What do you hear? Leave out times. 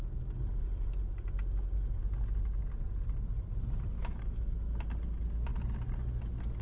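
4x4 vehicle driving, with a steady low engine and road rumble and scattered knocks and rattles.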